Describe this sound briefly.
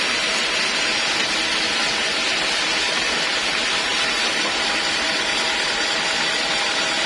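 Portable bandsaw sawmill running steadily at a constant speed, its engine and spinning blade giving an even mechanical drone with a few steady whining tones.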